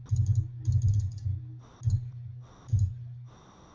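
Computer keyboard keystrokes and clicks in four short bursts over about three seconds, then a pause.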